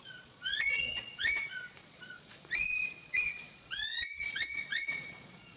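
Captive eagles calling: a rapid series of short, shrill whistled calls, each sweeping upward in pitch, coming in clusters about a second in, around three seconds in, and again from about four seconds on.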